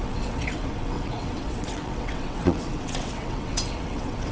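Mouth sounds of people eating pizza: scattered wet smacks and chewing clicks over a steady low hum, with one soft thump a little past halfway.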